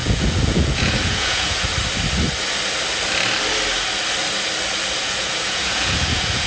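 Ford Duratec HE four-cylinder engine running with a rapid knocking rattle, strong for the first two and a half seconds or so, easing off, then returning about six seconds in. The knock comes only at certain revs and loads and is traced to the accessory-belt pulleys, not the engine internals.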